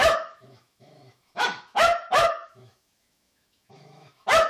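A dog barking in sharp, loud barks at its owner in a tantrum: one bark, then three in quick succession about one and a half seconds in, then two more near the end, with faint low grumbling between the groups.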